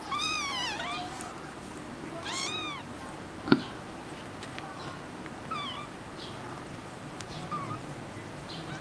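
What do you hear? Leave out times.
Young kittens mewing: several high, arching mews, with smaller squeaks between them. A couple of sharp knocks.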